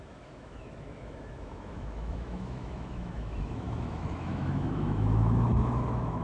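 GBRf Class 66 diesel locomotive's two-stroke V12 engine running and growing louder as it powers up to move a few wagons, with a short knock near the end.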